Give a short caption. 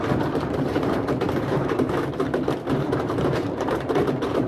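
Wrecked top-load washing machine running with broken fragments tumbling in its tub: a steady motor drone under a continuous, dense clatter of pieces knocking against the drum.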